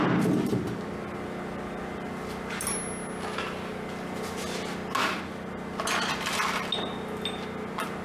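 Steel ammo can and metal parts being handled on a steel workbench: a loud metallic clank that rings for about a second at the start, then scattered sharp clinks and knocks, over a steady low hum.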